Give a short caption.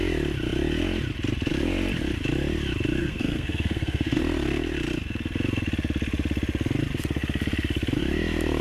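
Husqvarna FC350 dirt bike's four-stroke single-cylinder engine running under way, its revs rising and falling unevenly with the throttle. Scattered clattering comes from the bike over rough ground.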